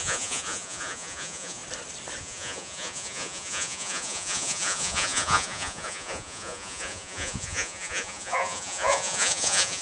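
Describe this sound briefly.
Australian shepherd panting in a rapid, steady rhythm, out of breath from herding sheep on a hot day.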